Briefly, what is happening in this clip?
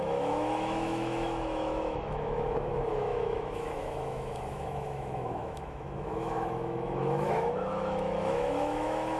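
Car engine heard from inside the cabin while driving at about 45–55 mph on a winding road, its pitch rising and falling as the throttle opens and closes through the curves.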